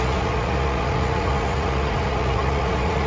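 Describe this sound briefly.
Heavy diesel engine idling steadily: a constant low drone with a steady whine held over it.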